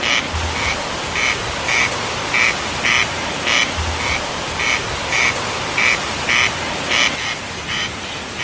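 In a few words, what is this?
animal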